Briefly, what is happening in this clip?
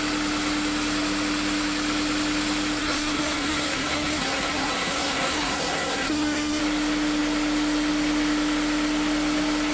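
Honda S2000's four-cylinder engine idling steadily at a normal idle. The owner wonders whether its sound points to a timing chain tensioner problem.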